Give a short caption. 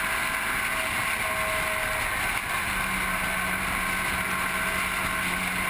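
Mitsubishi Lancer Evolution VIII's turbocharged 2.0-litre four-cylinder under hard track driving, its note climbing and dropping repeatedly as it accelerates and lifts for corners. A steady rush of wind and tyre noise runs under it, picked up by a camera mounted low on the outside of the car.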